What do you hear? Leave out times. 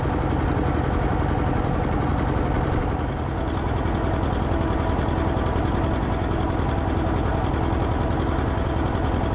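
Tractor diesel engine running steadily.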